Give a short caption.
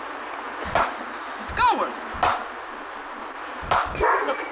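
Sharp knocks at irregular intervals, some in quick pairs, with short yelping calls of a dog between them.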